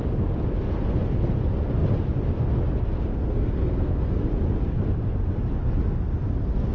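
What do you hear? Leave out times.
Steady low rumble of a car on the move: road and wind noise on the microphone, even throughout with no distinct events.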